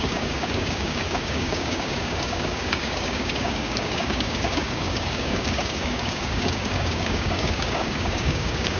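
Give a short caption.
Steady heavy rain: an even, unbroken hiss dotted with the ticks of individual drops.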